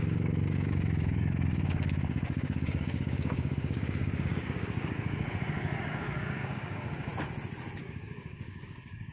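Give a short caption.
Small motor scooter engines crossing the railway tracks, one passing close by.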